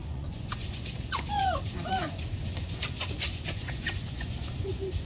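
Baby macaque giving two short, high, arching whimper-like squeals, with a brief lower call near the end. Sharp light clicks and knocks are scattered throughout.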